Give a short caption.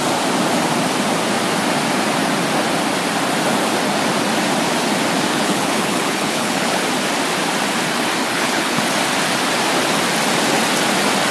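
Ocean surf: small waves breaking and washing up a sandy beach, a steady rushing hiss that swells slightly and falls back.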